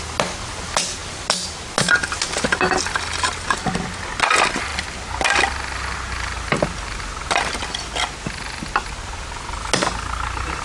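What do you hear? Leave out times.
A blade chopping into wood.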